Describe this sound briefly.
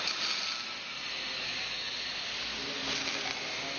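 Metal-fabrication shop noise.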